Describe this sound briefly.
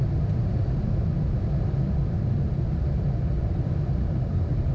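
Steady low rumble inside an Airbus A380 flight deck on final approach, with airflow and engine noise at approach thrust.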